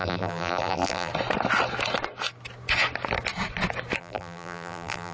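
Rapid clicking and clattering of small hard objects for about four seconds, then two single clicks, over a steady low hum.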